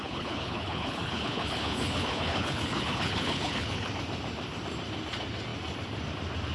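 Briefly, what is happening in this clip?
Freight train of autorack cars rolling past close by: steady rumble with the clickety-clack of wheels over rail joints.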